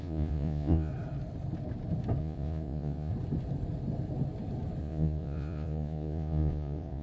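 Steady low rumble of a truck riding along a railroad track, heard from inside the cab, with a few faint knocks.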